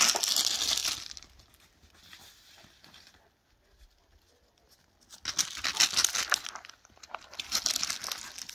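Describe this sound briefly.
Footsteps crunching on snow-covered gravel, in four short bursts with quiet between them.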